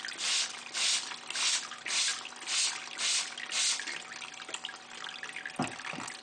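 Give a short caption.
Small terrarium water pump trickling water steadily.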